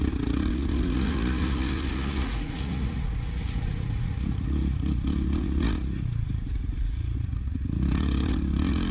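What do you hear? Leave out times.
Yamaha motocross bike's engine revving hard through the gears, its pitch climbing and falling again and again, with several sudden drops as the throttle is shut off.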